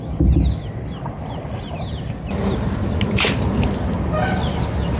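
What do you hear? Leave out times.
Crickets trilling steadily.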